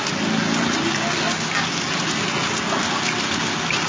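Eggs frying on a large flat griddle: a steady sizzling hiss with scattered small pops.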